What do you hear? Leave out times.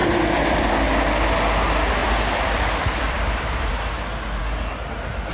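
Heavy highway traffic passing close by, a tipper truck with trailers among it.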